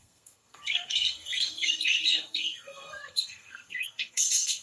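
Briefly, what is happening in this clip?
Chopped garlic sizzling and crackling in hot soybean oil in a nonstick frying pan.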